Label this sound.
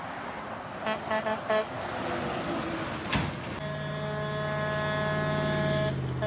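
truck air horn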